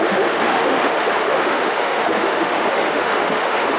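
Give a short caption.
Steady rush of flowing stream water.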